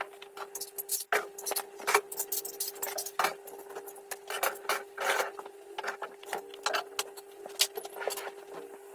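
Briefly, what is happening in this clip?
Close handling noises: irregular light clicks, taps and rustles of things being picked up and set down.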